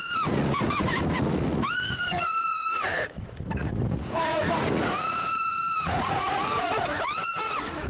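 Riders on a reverse-bungee slingshot ride screaming in flight: a series of long, high screams, each held on one pitch for about a second, with a rushing noise between them.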